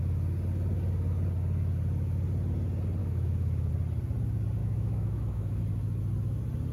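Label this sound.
boat engine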